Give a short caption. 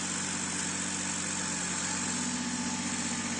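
Compact four-wheel-drive tractor's diesel engine running steadily as the tractor drives with its front loader raised.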